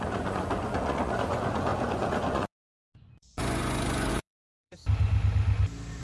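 Machine engines heard in three short clips cut one after another, each starting and stopping abruptly: a steady running engine, a brief higher-pitched engine, then an engine with a fast low clatter.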